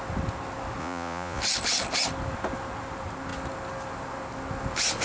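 Cordless drill driving self-tapping screws through a stainless steel template into a bumper cover, in two sets of three short spurts about three seconds apart.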